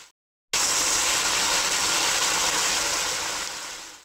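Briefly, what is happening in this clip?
Thin slices of beef short rib frying with chopped scallions in a wok, a steady sizzle.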